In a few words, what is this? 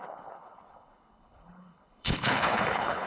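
revolver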